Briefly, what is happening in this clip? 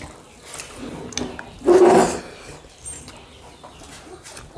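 Eating with the hands from steel plates: soft scrapes and clicks of fingers gathering biryani rice on the plates, and chewing.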